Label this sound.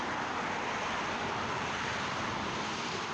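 river water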